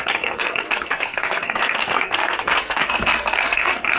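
A small crowd applauding: many hands clapping in a dense, irregular patter.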